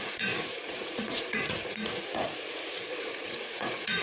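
Chopped chicken sizzling and simmering in a little broth in a pot, stirred with a spoon that scrapes and knocks against the pot at irregular moments.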